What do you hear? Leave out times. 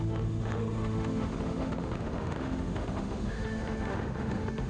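KTM 890 Adventure's parallel-twin engine running under way, its pitch holding steady for stretches and stepping up or down now and then, under loud wind noise on the microphone.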